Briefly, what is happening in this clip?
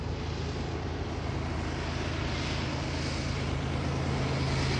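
Rear distributed-power GE ES44AC diesel locomotives of a freight train passing under power.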